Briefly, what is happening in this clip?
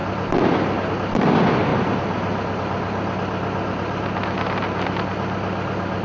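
Aerial fireworks shells bursting.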